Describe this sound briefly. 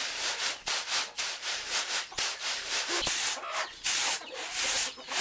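Hulled rice being shaken and worked around a woven bamboo winnowing tray: a long run of quick rubbing, scraping strokes as the grains slide across the weave.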